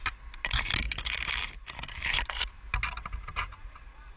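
Scraping and clinking of a tree climber's metal rigging hardware and rope against pine branches, in irregular noisy bursts with sharp clicks.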